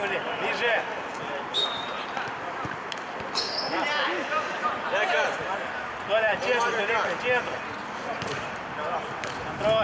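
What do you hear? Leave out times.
Footballers calling and shouting to each other during a minifootball match, with the sharp thud of the ball being kicked several times.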